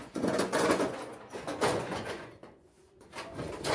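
Plastic casing of an air-conditioner unit being wrenched and shifted on concrete: three rough scraping, rattling bursts.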